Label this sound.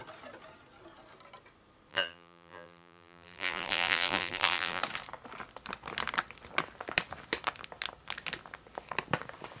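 whisk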